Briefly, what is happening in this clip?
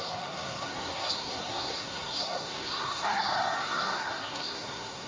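Sooty-headed bulbuls calling.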